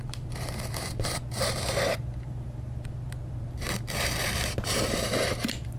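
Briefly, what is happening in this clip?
Utility knife blade slicing through packing tape along the seam of a cardboard box, in two long cuts, with a few light clicks and taps of the knife on the cardboard around them.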